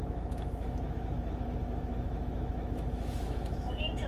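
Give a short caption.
Hyundai Universe coach's engine idling steadily, heard inside the cabin from the driver's seat.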